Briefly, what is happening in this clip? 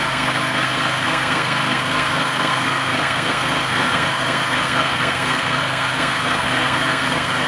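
Gasless flux-core MIG welding arc crackling steadily over a gasoline generator engine running under the welder's load.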